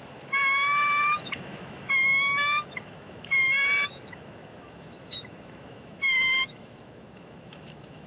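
Bald eagles giving high, piping chatter calls: three bursts in quick succession, then a fourth after a pause of about two seconds, each under a second long. This is the calling between mates at an incubation shift change.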